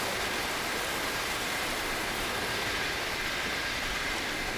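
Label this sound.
ambient noise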